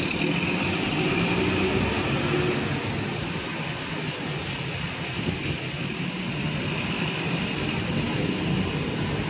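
Large diesel bus engine running close by as the bus pulls in, over steady road traffic.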